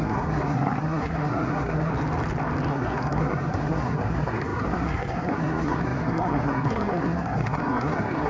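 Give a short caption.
Steady wind rush buffeting the microphone of a camera on a racing bicycle moving at speed, mixed with the hum of tyres on the road.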